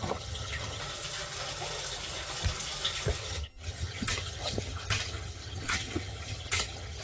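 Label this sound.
knocking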